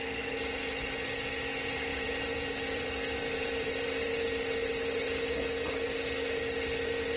Sound effects > Objects / House appliances
MACHAppl-Samsung Galaxy Smartphone, CU Drink Master, Turn On, Run at Low Speed, Turn Off Nicholas Judy TDC
A Hamilton Breach drink master turning on, running at low speed and turning off.